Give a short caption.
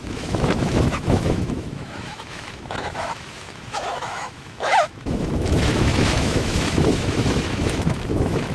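Camp-cooking handling noise: rustling of clothing and gear, with a knife scraping chopped spring onions across a plastic plate and several sharp knocks.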